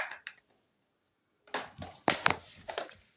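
Plastic end cap being pushed and worked onto the end of a window blind's headrail: a few sharp clicks at the start, a quiet second, then a run of clicks and rattles and one last sharp click near the end, as the cap resists seating.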